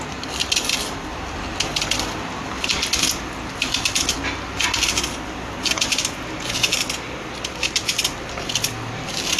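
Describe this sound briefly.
Kitchen knife chopping a red onion held in the hand over a ceramic plate.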